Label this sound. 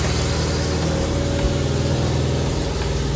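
motor hum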